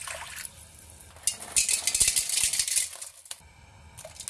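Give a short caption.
Spoon scraping steamed chestnut through a metal mesh sieve in short strokes.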